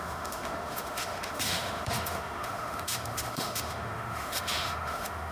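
Several sharp thuds of a basketball being passed, caught and shot on an asphalt driveway, the loudest a little before halfway, over a steady low hum.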